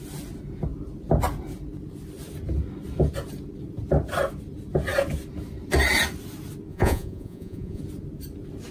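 Knife cutting soft yeast dough into pieces on a countertop, the blade knocking sharply on the counter about five times, with soft rubbing and handling of the dough between the knocks.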